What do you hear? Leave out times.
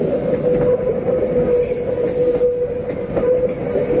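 Passenger train rolling past on a curve, its steel wheels squealing steadily against the rails over the rumble of the running gear.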